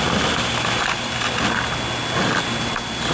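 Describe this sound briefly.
Skateboard wheels rolling on a concrete street, with many irregular clicks as they cross the pavement joints.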